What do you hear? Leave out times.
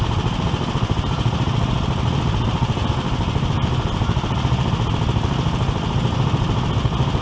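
Small gasoline go-kart engines idling steadily, heard close up from aboard a kart.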